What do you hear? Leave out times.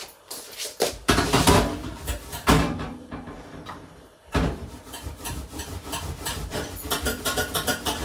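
Wire cutlery basket being scrubbed with a sponge at a kitchen sink to get sticky residue off, with irregular knocking and rubbing.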